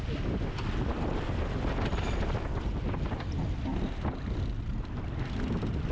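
Steady wind buffeting the microphone aboard a Farr 280 sportsboat under sail, with the rush of water along the hull and scattered faint clicks.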